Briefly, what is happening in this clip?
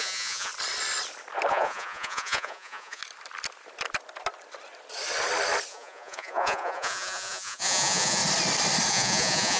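Power drill with a spade bit boring a finger hole through a wooden deck board, running in several bursts.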